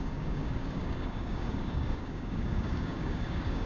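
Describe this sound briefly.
Steady rush of wind over the microphone of a motorcycle cruising at highway speed, with the bike's engine running evenly underneath.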